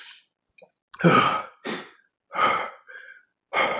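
A man breathing hard with several heavy breaths in a row, about one a second: he is out of breath from high-intensity bodyweight exercise.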